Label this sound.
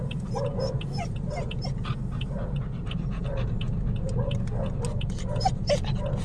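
dog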